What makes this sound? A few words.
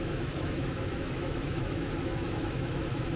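boiling water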